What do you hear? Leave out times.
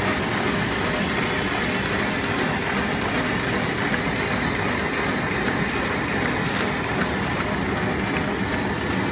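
2008 Baumfolder model 1320-H 20-inch continuous-feed buckle folder running steadily, feeding and folding parchment paper sheets: a rapid, even clatter of rollers and paper over a constant mechanical hum and whine.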